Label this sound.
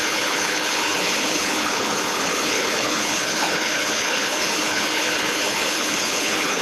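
hair dryer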